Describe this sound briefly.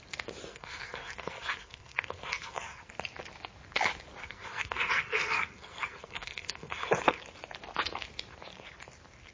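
Cat eating greedily.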